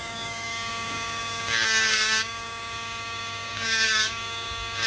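Mini 12 V rotary engraving tool (about 14,000 rpm) running with a steady high motor whine. Its tungsten carbide burr cuts into a wood block in three short bursts of grinding noise, about two seconds in, near four seconds and at the very end, and the motor's pitch dips slightly under each cut.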